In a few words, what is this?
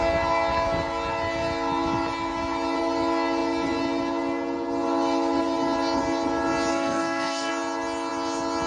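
train horn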